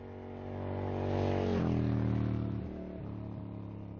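A motor vehicle's engine passing by: it grows louder to a peak about two seconds in, its pitch drops as it goes past, and then it fades away.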